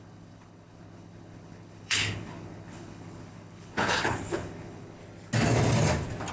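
Stainless steel plates and pans clattering as they are washed and handled. There is a sharp clank about two seconds in, a short run of knocks about four seconds in, and the loudest, longest clatter near the end.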